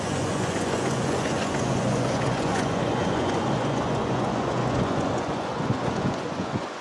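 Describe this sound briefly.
G-scale model train rolling by on outdoor track: a steady rushing of wheels on the rails.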